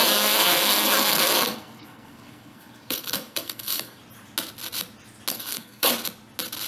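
Small speaker in a Victorian oscillator: two soda can tabs wired to a 9-volt battery touch over its cone, and the speaker's own vibration makes and breaks the contact. It gives a harsh, loud buzz for about the first two seconds, then stops. From about three seconds in it gives irregular crackles and pops as the tabs chatter on and off.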